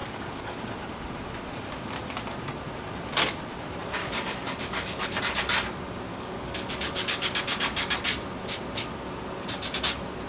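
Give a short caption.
Graphite pencil scratching on drawing paper, and a pencil point rubbed back and forth on a sandpaper block to sharpen it, in bursts of quick strokes.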